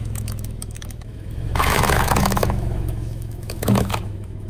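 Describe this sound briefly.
A car tyre rolls slowly over small plastic items on concrete, over a steady low engine hum.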